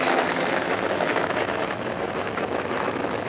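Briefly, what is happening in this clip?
Boeing 757-200 jet engines at take-off climb power, a loud steady roar as the airliner passes overhead and climbs away. The roar slowly fades and grows duller as it recedes.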